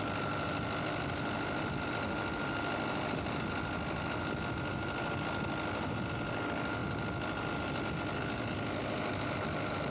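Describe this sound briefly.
An engine running steadily, with a steady high whine over it.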